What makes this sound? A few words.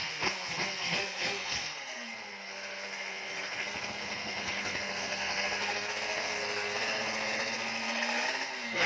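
motorcycle engine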